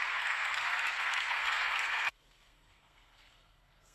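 Audience applauding, which cuts off suddenly a little over two seconds in.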